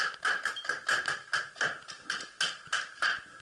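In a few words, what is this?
paintball marker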